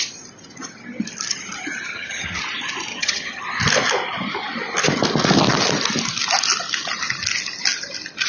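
Irregular rustling and crinkling with scattered soft clicks, louder in short spells about one and a half, three and a half and five and a half seconds in.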